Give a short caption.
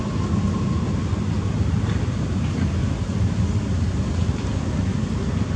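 Steady low rumbling background noise with a few faint, brief clicks.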